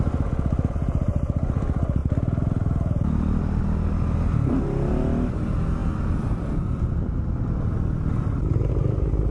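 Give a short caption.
Single-cylinder engine of a KTM 690 Enduro R dirt bike heard from the rider's helmet camera while riding a dirt track.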